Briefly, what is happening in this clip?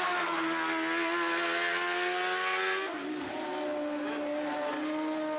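Loud racing-car engines at high revs on a hillclimb. The pitch keeps rising and dropping as the cars shift gear and lift off into the bends.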